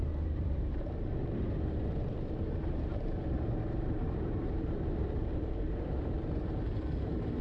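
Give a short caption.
Off-road motorcycle engine running steadily while riding.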